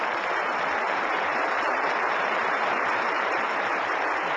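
Audience applauding steadily: dense, continuous clapping from a large hall crowd.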